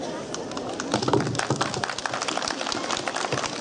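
A crowd applauding, many hands clapping at once at a steady level.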